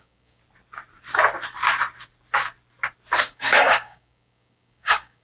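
A large sheet of paper being flexed and bent into a curve by hand, rustling and crackling in a series of short bursts, loudest about three and a half seconds in.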